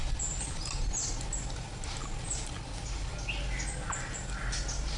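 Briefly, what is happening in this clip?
Small birds chirping, many short high calls scattered throughout, over a low steady rumble.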